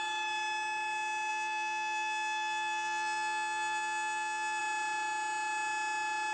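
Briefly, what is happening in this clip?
Hydraulic system running its retract cycle, its pump giving a steady, even whine made of several fixed pitches that hold unchanged throughout.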